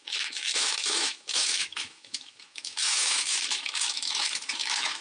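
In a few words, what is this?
packing paper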